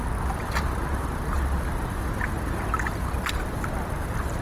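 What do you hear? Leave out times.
Shallow stream water sloshing and trickling as a man wading in it works a hand net through the water, with faint scattered taps.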